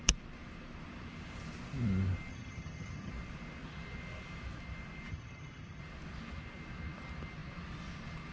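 Steady low indoor background hum with a faint, thin high-pitched tone running through it. A single sharp click comes just after the start, and a short murmured voice sound about one and a half seconds in.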